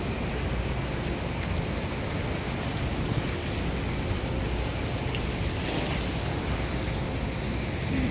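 Steady rushing wind noise on the phone's microphone on an open ship deck, with no distinct events.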